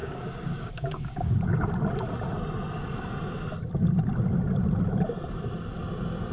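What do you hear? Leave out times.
Scuba-style breathing heard underwater through a Brownie's tankless hookah regulator.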